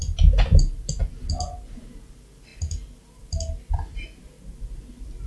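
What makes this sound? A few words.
computer mouse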